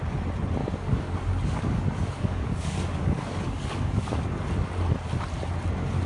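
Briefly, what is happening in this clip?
Wind buffeting the microphone over water rushing and splashing along a small inflatable boat's hull, with the boat's engine running steadily underneath, its hum shifting slightly in pitch a few times.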